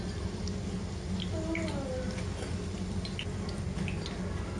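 Hot oil in a frying pan crackling with scattered small pops, left over from shallow-frying chicken kababs, over a low steady hum.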